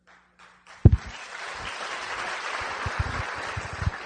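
Audience applause that breaks out about a second in with a loud thump and then continues as a steady patter of many hands clapping.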